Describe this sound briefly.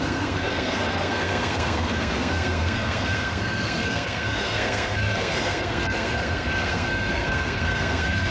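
A double-stack intermodal container train rolling past at close range: a steady rumble of wheels on rail, with a thin, steady high-pitched tone held throughout.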